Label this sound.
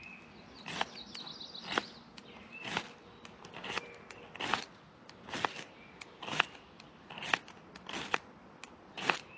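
ferro rod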